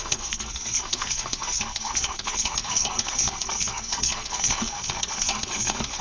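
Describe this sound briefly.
Saw cutting through a PVC drain pipe.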